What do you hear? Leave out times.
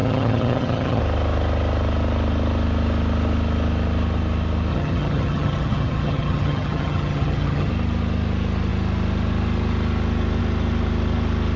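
Powerzone PDG 8700SS air-cooled silent diesel generator running steadily under a load of lit bulbs, a constant low hum.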